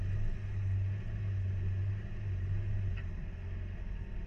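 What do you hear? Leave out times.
A Mitsubishi Triton's engine running at low revs as the 4WD crawls up rock steps, with an uneven low rumble.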